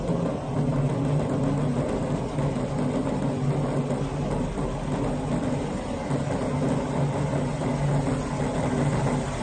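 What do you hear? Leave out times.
Model 16-cylinder Stirling engine running steadily on its burner flames.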